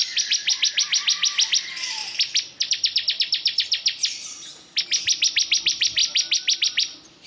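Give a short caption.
Caged ciblek kristal (bar-winged prinia) singing vigorously.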